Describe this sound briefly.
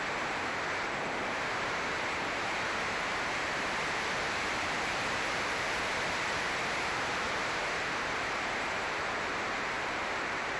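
Steady, loud rushing noise from a small action camera riding on a Mini Talon RC plane in flight: wind rushing over the camera's microphone, mixed with the noise of the electric motor and propeller.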